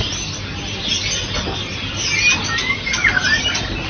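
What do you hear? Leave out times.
Caged songbirds chirping, in short calls and brief rising and falling whistles.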